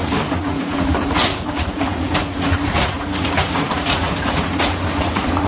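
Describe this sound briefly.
Pole-and-line fishing boat at work: the steady hiss of water spray over the sea and a constant hum from the boat's machinery, with frequent sharp slaps and knocks as fish are swung aboard and hit the deck.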